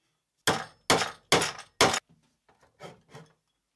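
Homemade steel claw hammer driving a nail into a pine block: four sharp blows about half a second apart, each ringing briefly, followed by two quieter knocks.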